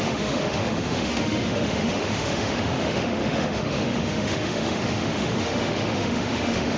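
Godan Express passenger train running at speed over a bridge, heard from the carriage: a steady, even rumble of wheels on rails.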